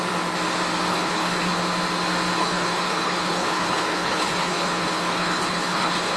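Steady machinery hum and rush with several constant tones, from boiler-room equipment running. The level holds even, with no taps or clicks standing out.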